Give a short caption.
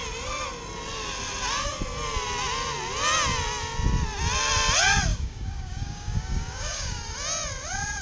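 A micro 113 mm quadcopter's Racerstar 1306 brushless motors on a 3S battery spin up and fly overhead. They make a buzzing whine of several tones that wavers constantly up and down in pitch with the throttle.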